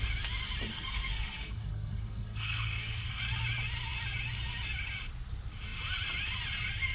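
Spinning reel being cranked to bring in line, a wavering whir that comes in three stretches with short pauses between them, over a steady low rumble.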